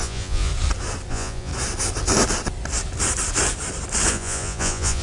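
A paintbrush stroking oil paint onto canvas: a faint run of short, scratchy brush strokes, thickest in the middle.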